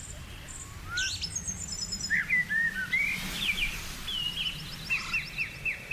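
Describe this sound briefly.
Several songbirds chirping and singing, with repeated short rising whistles and quick trills overlapping, over faint outdoor background noise.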